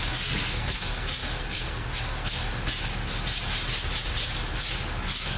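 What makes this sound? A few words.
hand rubbing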